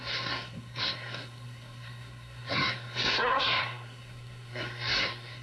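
A person's short, sharp breathy gasps, with the loudest one, a voiced sneeze, about two and a half seconds in, followed by a few more sharp breaths. A steady low hum runs underneath.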